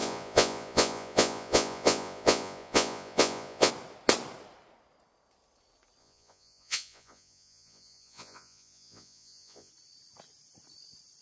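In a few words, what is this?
pistol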